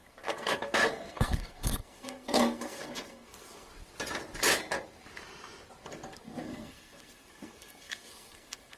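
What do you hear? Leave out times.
Dishes and cooking utensils being handled.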